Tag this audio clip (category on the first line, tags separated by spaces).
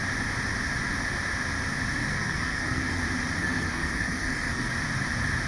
Soundscapes > Nature
data-to-sound phenological-recording raspberry-pi alice-holt-forest Dendrophone modified-soundscape weather-data soundscape nature sound-installation field-recording